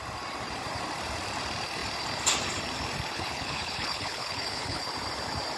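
Steady low rumble of construction-site machinery engines, with wind buffeting the microphone and one short sharp click about two and a half seconds in.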